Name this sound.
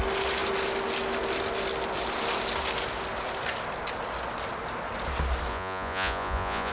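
wind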